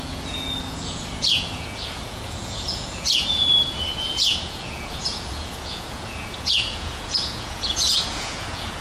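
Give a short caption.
Small birds calling repeatedly.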